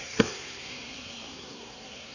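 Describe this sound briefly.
Instant Pot electric pressure cooker venting steam through its pressure-release valve after pressure cooking.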